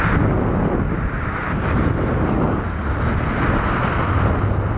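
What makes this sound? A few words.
wind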